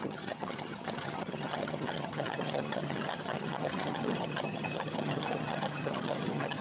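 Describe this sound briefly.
Draft horses walking while pulling wooden-wheeled farm wagons.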